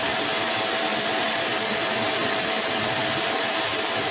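Pet grooming dryer running: a steady rushing blow of air with a constant whine underneath.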